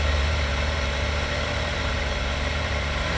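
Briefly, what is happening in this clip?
Engine of an open ultralight aircraft running steadily in flight, mixed with the rush of air.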